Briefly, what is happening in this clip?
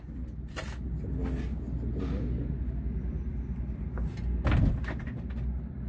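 Two shovelfuls of soil landing in the grave on the wooden casket lid, each a short, loud thud with a rattle of falling earth.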